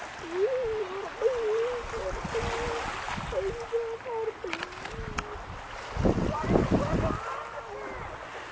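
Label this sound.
voice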